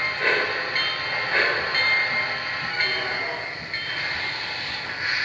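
Onboard sound system of a Lionel Legacy 2-8-2 Mikado model steam locomotive playing slow steam chuffs, about one a second. About five seconds in, they give way to a longer steady hiss.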